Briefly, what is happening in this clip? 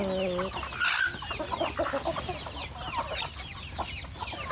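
Chickens clucking around a cow at its feed.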